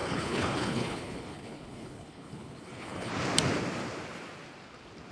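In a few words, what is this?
waves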